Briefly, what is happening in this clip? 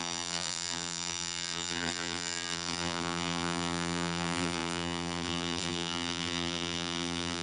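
High metallic squealing, several thin tones together, over a rumble of heavy machinery or traffic.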